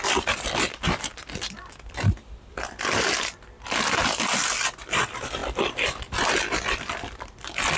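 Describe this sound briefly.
Clear plastic bags wrapped around model-kit runners crinkling as they are handled, in faint, intermittent rustles.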